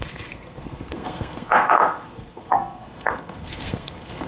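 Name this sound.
pepper mill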